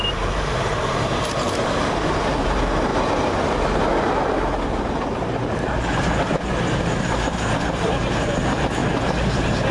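Diesel multiple-unit passenger trains (a TransPennine Express Class 185 and a CrossCountry Voyager) passing close by: a steady rumble of engines and wheels on rails that grows louder about five and a half seconds in, with a run of faint clicks in the second half.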